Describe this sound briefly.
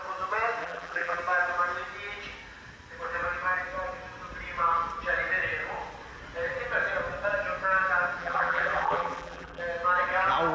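A person talking almost continuously, with short pauses.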